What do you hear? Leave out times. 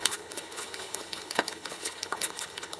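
Hands handling an electric hand planer and unscrewing its front depth-adjuster knob.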